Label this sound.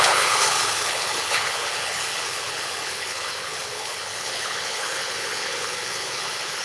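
ambience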